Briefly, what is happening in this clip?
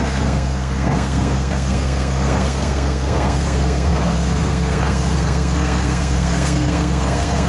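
Hot-water carpet extraction wand drawn across carpet, its suction hissing over the steady low hum of the extraction machine's engine and vacuum.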